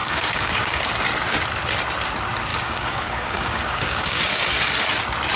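Chicken pieces sizzling and crackling in a frying pan. The sizzle swells about three and a half seconds in, then eases.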